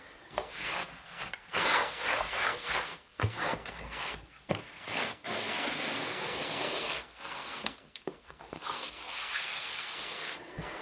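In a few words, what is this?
wiping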